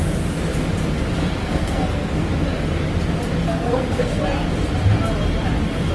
Civic Center / Little Tokyo, Los Angeles, Kalifornien, USA - LA - underground train ride
LA - underground train ride, red line, arriving at union station, few passengers, announcements;